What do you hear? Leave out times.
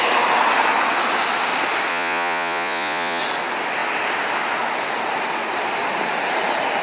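Steady hiss of street traffic, slowly fading away.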